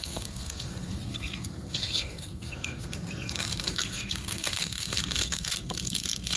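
Ripe pomegranate rind cracking and tearing as fingers pull the split fruit apart, a run of sharp cracks in the second half with the loudest one near the end.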